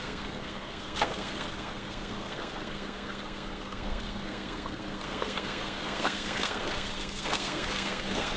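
Shallow stream running over gravel, with a person in waders stepping and splashing through the water and a few short knocks. A steady low hum runs underneath.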